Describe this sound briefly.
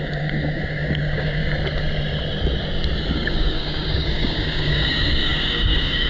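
Underwater sound picked up through a GoPro housing held in the sea: a steady wash of water noise and low rumble, with many faint scattered clicks.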